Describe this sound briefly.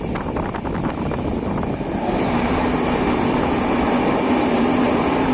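Passenger train running along the track, heard from an open door: wheels on rails and rushing air.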